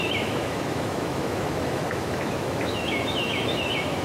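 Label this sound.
bird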